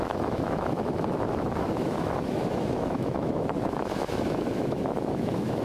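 Wind buffeting the camera's microphone in a loud, steady rumble, over small waves washing onto the beach.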